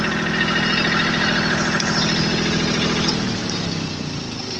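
Small tractor's engine running steadily, then slowing down and getting quieter from about three and a half seconds in.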